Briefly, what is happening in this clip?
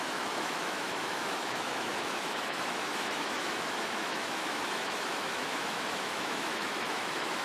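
A rocky river rushing over stones and small rapids: a steady, even rush of water that does not change.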